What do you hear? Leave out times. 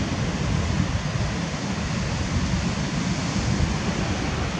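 Wind buffeting the microphone: a steady rushing with a gusty low rumble.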